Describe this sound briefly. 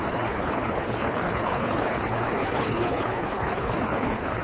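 Steady rush of water pouring over a river weir into the pool below.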